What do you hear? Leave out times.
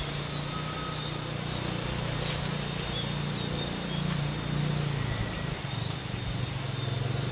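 Steady high-pitched insect drone with scattered bird chirps over a low, wavering hum, with a couple of faint clicks.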